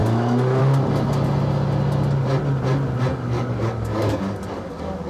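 Audi RS3 LMS TCR race car's turbocharged 2.0-litre four-cylinder engine, heard inside the cabin, revs rising over about a second as the car pulls away, then running steadily at low speed with a series of sharp clicks and clunks, easing off near the end.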